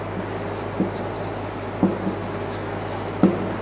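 Marker pen writing on a whiteboard: a few short strokes about a second apart, over a steady low hum.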